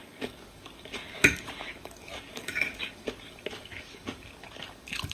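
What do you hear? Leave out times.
Close-up chewing and mouth sounds, with scattered light clicks of a metal fork against a plate.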